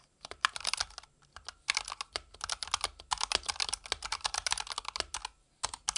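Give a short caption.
Fast, continuous typing on a Razer Huntsman Tournament Edition keyboard with linear optical switches.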